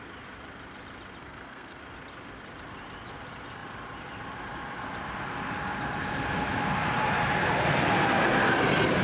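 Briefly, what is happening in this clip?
Electric-hauled EuroCity passenger train approaching and passing over a level crossing at speed.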